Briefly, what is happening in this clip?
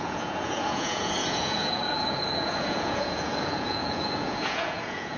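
Induction diathermy furnace running under power.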